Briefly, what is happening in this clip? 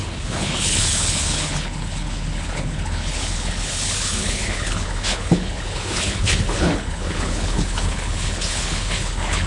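NLM passenger elevator (2017, rated 1 m/s, 400 kg) travelling up the shaft, heard from inside the cab: a steady low hum of the ride, with two stretches of hiss and a few light clicks and knocks.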